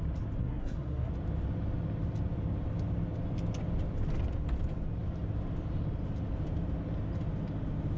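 Cab-interior drone of a DAF XF 530's six-cylinder PACCAR MX-13 diesel running at high revs, held in seventh gear on a steep downhill for engine braking instead of the service brakes. Occasional faint clicks sound over the steady engine note.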